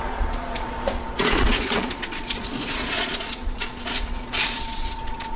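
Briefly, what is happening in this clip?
Foil-lined baking tray being slid onto a metal oven rack and adjusted: aluminium foil crinkling and the pan rattling and scraping against the rack in several short bursts.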